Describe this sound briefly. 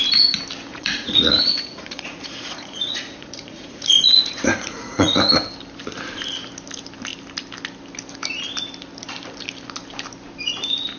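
Capuchin monkey eating spaghetti: short, high-pitched chirping squeaks that rise and fall, scattered through, mixed with wet lip-smacking and chewing clicks.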